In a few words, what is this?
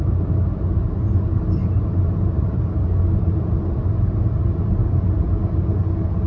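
car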